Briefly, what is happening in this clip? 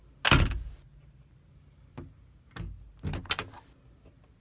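Metal swing-bar door latch on a wooden door being flipped over and off its catch by hand.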